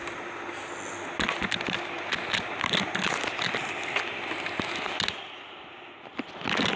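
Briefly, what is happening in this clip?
Irregular sharp clicks and knocks of objects being handled right next to the microphone.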